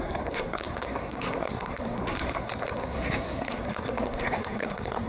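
Sulphur-crested cockatoo cracking sunflower seeds in its beak: irregular sharp cracks and crunches, several a second.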